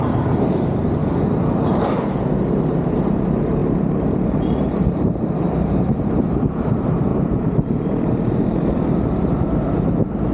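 Onboard ride noise from a motorbike in city traffic: a steady low rush of wind and the bike's engine running, with the traffic around it. A brief swell comes about two seconds in.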